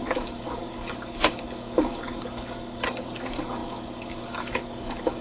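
A wooden spoon stirring rigatoni and broccoli in a stainless steel pot of water: a few faint, scattered knocks against the pot over a low steady hum.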